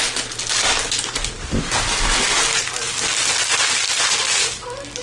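Foil wrappers of 2021-22 Elite basketball card packs crinkling as the packs and cards are handled, with one sharp click about a second in.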